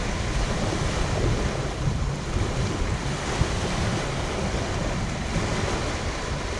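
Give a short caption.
Surf from the Indian Ocean washing onto a sandy beach, swelling and easing in waves. Wind buffets the microphone in gusts, adding a low rumble that comes and goes.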